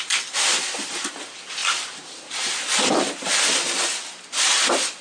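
Plastic shopping bag and tissue wrapping rustling and crinkling as items are pulled out and unwrapped by hand. A few sharp knocks come through it, the loudest about three seconds in.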